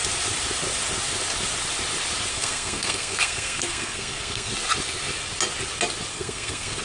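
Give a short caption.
Sliced tomatoes and onions sizzling in a frying pan while a spatula stirs them, with scattered scrapes and taps of the spatula against the pan.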